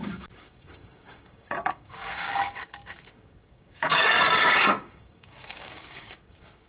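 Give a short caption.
A trowel scraping and spreading cement mortar over a concrete step, in irregular scrapes, rubs and clicks separated by short pauses.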